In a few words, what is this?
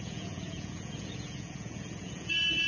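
vehicle horn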